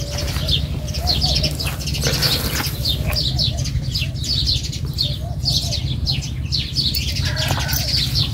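Small birds chirping, many short high chirps overlapping one another throughout, over a steady low rumble.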